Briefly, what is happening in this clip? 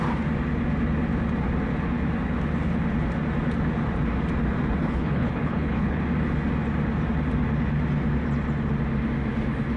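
Car engine and road noise heard from inside the cabin while driving: a steady low hum.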